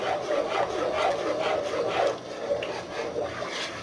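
A long spoon stirring melted soap base in a pot, scraping against the pot's bottom and sides in repeated rubbing strokes.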